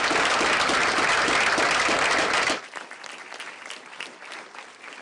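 Audience applauding to welcome a speaker. The loud applause drops off sharply about two and a half seconds in, leaving lighter scattered clapping.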